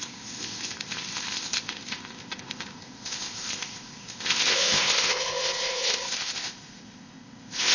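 Thin paper strips being shaken and crumpled: a crackling rustle that swells to a loud, dense rustle about halfway through and again near the end. A drawn-out, slightly falling pitched sound runs during the loud rustling.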